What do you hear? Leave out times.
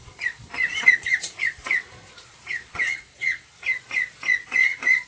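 Young Pekin ducks peeping.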